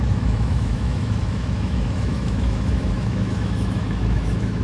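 Car engine and road noise heard from inside the cabin as the car creeps forward in slow queuing traffic: a steady low hum.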